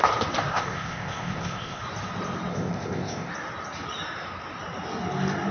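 Dairy cow shed sounds: a sharp knock just after the start, small birds chirping in quick repeated notes through the first half, and two spells of low, deep calls, the second near the end, over a steady high hum.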